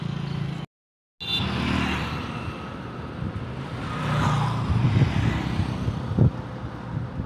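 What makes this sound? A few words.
road traffic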